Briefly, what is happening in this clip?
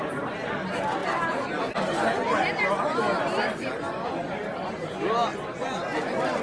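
Crowd chatter: many people talking at once, a steady babble of overlapping voices with no single speaker standing out.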